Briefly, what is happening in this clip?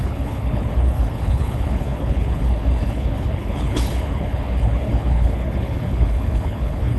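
Inside the passenger car of a high-speed train running at speed: a steady low rumble with faint scattered clicks.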